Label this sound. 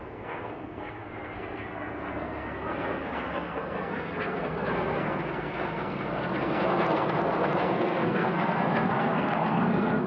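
jet engine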